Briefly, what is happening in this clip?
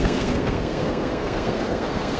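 Wind buffeting the microphone over water sloshing and splashing against a Hobie kayak's hull out at sea.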